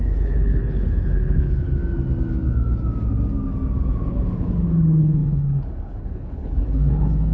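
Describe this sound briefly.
MAN Lion's City NL253 Hybrid city bus heard from inside while driving.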